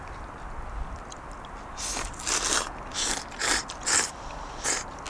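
Two people slurping hot somen noodles (nyumen) in broth, a run of about seven short slurps starting about one and a half seconds in.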